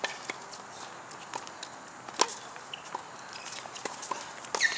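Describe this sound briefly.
Tennis rally.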